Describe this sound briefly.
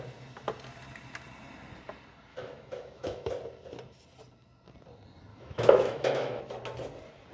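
A galvanized steel dust-collector bin and its separator lid being handled: clanks, knocks and scraping of metal.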